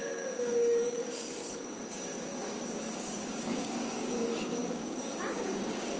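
Noodles slurped up near the start and then chewed, over a steady droning background noise with a thin high whine in it.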